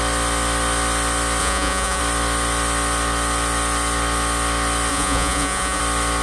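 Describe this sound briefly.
Spray gun hissing as it lays a tack coat of single-stage gloss black.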